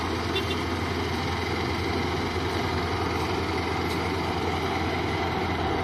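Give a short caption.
Rural King RK55 tractor engine running steadily under load while pulling a Case 3450 round baler through the hay, a continuous mechanical hum.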